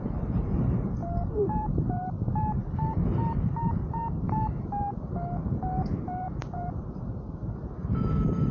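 Paragliding variometer beeping in short tones, about two to three a second, its pitch stepping up and down. The beeps signal that the glider is climbing in lift. Wind rushes steadily on the microphone underneath and grows louder near the end, where a longer steady tone sounds.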